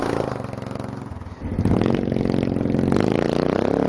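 Go-kart's small single-cylinder four-stroke engine running through an open exhaust pipe, with a loud, Harley-like note. It revs up sharply about one and a half seconds in as the kart pulls away, tyres spraying gravel.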